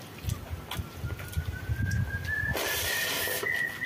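A hand squishing and mixing panta bhat, soaked rice in water, in a steel bowl, with a wet hissing squelch in the last second or so. A thin whistle-like tone rises slowly in pitch for about three seconds behind it.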